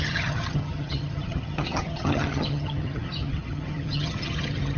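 Water poured from a plastic dipper into a stainless steel bowl of basil, leaves and lemongrass stalks, splashing and trickling over the vegetables as they are rinsed. A sharp knock comes just under a second in.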